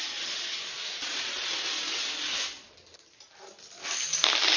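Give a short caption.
A long run of dominoes toppling in a continuous clatter.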